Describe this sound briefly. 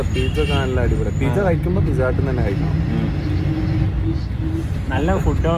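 Steady low rumble of a moving bus's engine and road noise, heard from inside the passenger cabin.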